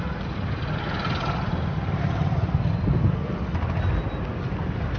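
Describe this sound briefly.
Busy street traffic: motorcycle and car engines running as they pass, a steady low rumble.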